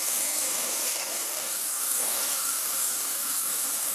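Steady hiss of steam escaping from a 5-inch-gauge live-steam model BR 50 locomotive while it is being fired up to raise steam. A faint high steady tone joins about one and a half seconds in.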